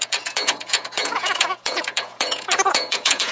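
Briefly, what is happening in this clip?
A steel bar knocking and scraping against metal inside a truck wheel hub's bore.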